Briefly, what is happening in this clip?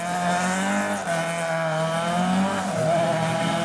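Classic rally car engines at hard throttle, climbing in pitch through the gears again and again as the cars pass. The sound is made of several clips joined by abrupt cuts.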